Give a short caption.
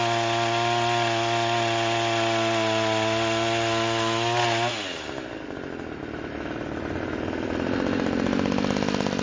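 Two-stroke gas pole saw with a 10-inch Oregon bar, its small engine running at full throttle while cutting overhead tree branches.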